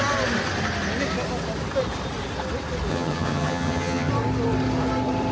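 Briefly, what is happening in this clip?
A vehicle engine idling steadily under the overlapping chatter of a crowd of people.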